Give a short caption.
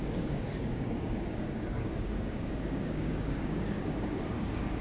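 Steady low rumble and hiss of a Moscow Metro 81-765 'Moskva-2019' train car.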